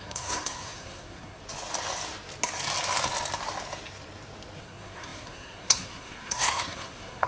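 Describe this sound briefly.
Kitchen utensils and dishes being handled while making strawberry preserve: scattered clinks and sharp taps of metal and glass.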